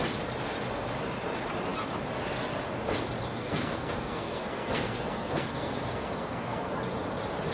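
DE10 diesel-hydraulic locomotive running under way with a steady engine drone, its wheels clicking sharply over rail joints at uneven intervals.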